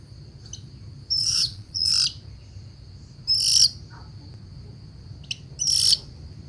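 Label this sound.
magpie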